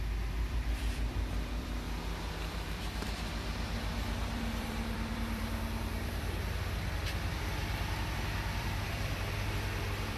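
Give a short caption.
A 2006 Cadillac DTS's 4.6-litre Northstar V8 idling steadily.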